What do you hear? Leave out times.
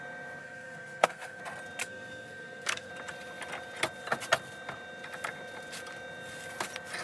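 Electric arc welding on a steel fork tube.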